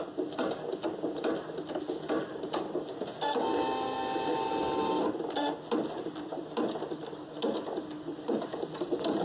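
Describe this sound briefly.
Brother PE770 embroidery machine running, stitching a placement line: a rapid mechanical clatter of needle strokes.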